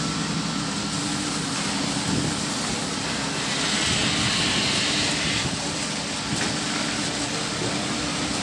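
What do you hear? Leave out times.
Diesel engines of concrete mixer trucks and a concrete pump running steadily during a concrete pour: an unbroken engine drone with a constant low hum.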